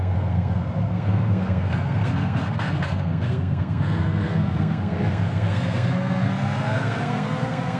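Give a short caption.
A pack of four-cylinder race cars running at speed, several engines at once, their pitches rising and falling as the cars pass and accelerate.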